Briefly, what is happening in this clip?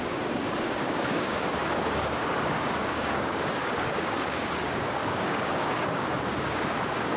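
Ocean surf breaking on a beach.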